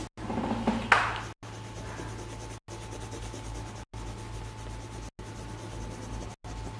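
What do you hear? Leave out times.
Pen strokes on paper while a drawing is coloured in.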